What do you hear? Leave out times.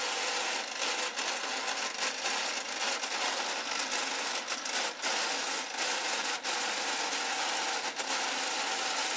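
John Deere STX30 riding mower running and driving with a harsh, steady grinding rattle and frequent sharp clicks: grinding that the owner thinks is a failing transmission, though it could be something stuck that keeps it from shifting into gear.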